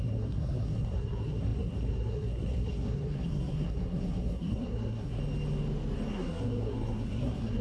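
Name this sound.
ferry engine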